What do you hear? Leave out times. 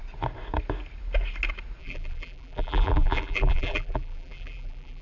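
Freestyle skateboard tricks on concrete.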